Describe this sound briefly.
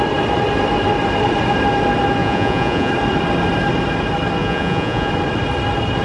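Flytoget airport express electric train arriving at a station platform.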